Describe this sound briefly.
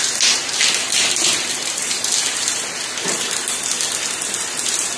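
Steady rain falling: a constant hiss with irregular louder drop hits scattered throughout.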